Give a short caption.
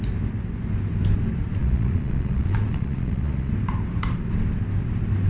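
Stiff white card of a folding insect trap being handled and a twist tie threaded through it.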